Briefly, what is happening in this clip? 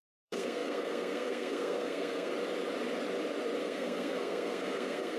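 Plasma torch of a portable CNC cutting machine cutting steel plate: a loud, steady hiss of the arc and gas.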